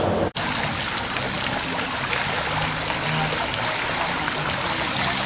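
Swimming-pool water running and trickling steadily, with a brief dropout about half a second in.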